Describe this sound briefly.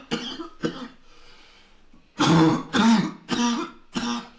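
A person coughing and hacking in short, loud bursts.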